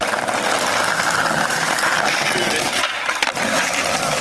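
Skateboard wheels rolling over concrete paving slabs, a steady gritty rumble, with a few sharp clacks of the board about three seconds in.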